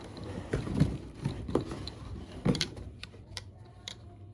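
A coiled, fabric-covered expandable garden hose being handled: rustling, with irregular sharp clicks and knocks from its fittings and pistol-grip spray nozzle.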